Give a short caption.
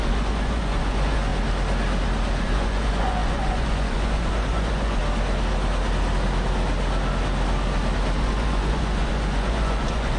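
Steady low hum of an idling diesel engine, mixed with fuel rushing through a high-flow diesel nozzle into a semi-truck's tank.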